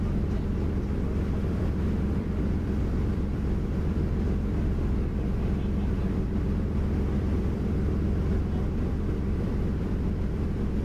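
A fishing boat's engine running with a steady low drone that does not change.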